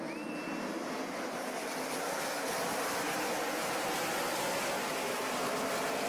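The pack of NASCAR race trucks at full throttle, many V8 engines running together as the field takes the green flag and streams past the grandstand. The sound gets louder about two seconds in as the bulk of the pack passes.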